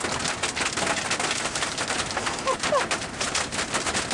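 Hail and rain pelting the outside of a car, a dense, rapid clatter of impacts on the roof and windows heard from inside the cabin. A few short sliding squeaks come through about three seconds in and again near the end.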